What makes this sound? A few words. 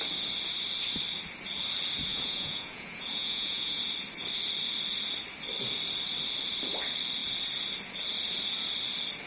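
buzzing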